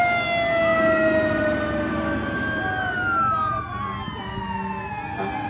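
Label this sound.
siren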